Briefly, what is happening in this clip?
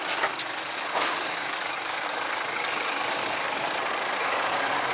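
Diesel semi-truck tractor unit pulling away and driving over a railway level crossing, its engine note rising as it accelerates.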